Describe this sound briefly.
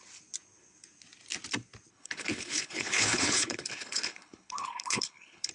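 Hand pruning shears snipping twigs and small branches off a young jackfruit tree: sharp metallic clicks scattered throughout, with bursts of leaves rustling as the branches are handled.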